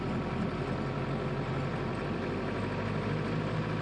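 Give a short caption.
Land Rover 109 with a Defender Td5 five-cylinder turbo diesel running steadily under way, heard from inside the cab, its engine note shifting a few times.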